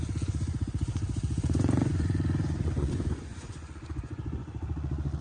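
Dirt bike engine running under the rider, a fast even pulsing. It gets louder about one and a half seconds in, eases off briefly about three seconds in, and picks up again.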